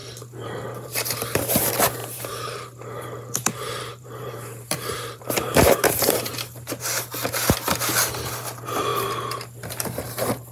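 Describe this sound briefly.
A VHS cassette being handled and slid out of its cardboard slipcase: irregular rustling and scraping of cardboard and plastic.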